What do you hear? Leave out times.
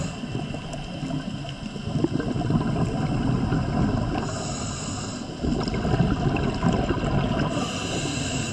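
Underwater sound of scuba breathing through a regulator: long gurgling rushes of exhaled bubbles alternate with short hissing inhalations, six breaths in a slow, regular cycle.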